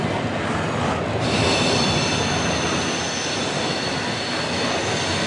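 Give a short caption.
Double-stack intermodal well cars rolling past close by: a steady rumble of steel wheels on rail.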